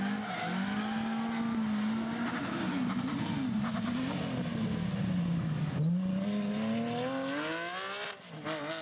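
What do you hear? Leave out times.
Rally car engines running hard on a tarmac course, revving up in rising sweeps and dropping back between them.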